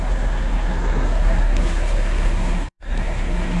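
Mitsubishi Adventure's gasoline engine fast-idling steadily at about 1,300 rpm while still cold, heard from inside the cabin. The sound cuts out for a moment about three seconds in.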